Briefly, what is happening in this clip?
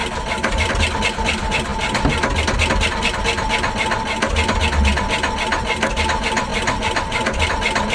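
Fishing boat's engine running steadily, with a fast, even beat and a steady hum over it.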